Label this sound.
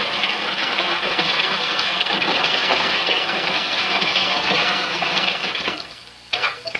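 water tap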